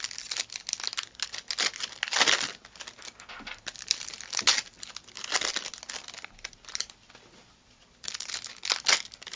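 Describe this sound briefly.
Foil trading-card pack wrappers being torn open and crinkled by hand, in repeated bursts of crackling with quieter spells between.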